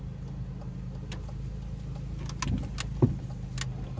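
Car running at low speed, heard from inside the cabin as a steady low hum. Several sharp clicks and rattles come in the second half, with one louder knock a little past three seconds in.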